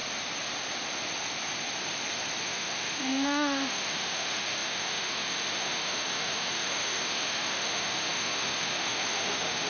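Water overflowing a reservoir dam's spillway, cascading down the dam face into the pool below with a steady rushing noise. A short hum of a voice is heard once, a little under three and a half seconds in.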